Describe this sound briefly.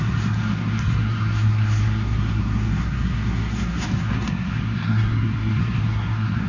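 Small wood fire crackling in a metal fire pit, with scattered sharp pops, over a steady low motor hum.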